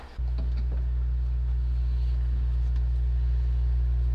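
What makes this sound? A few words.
hammer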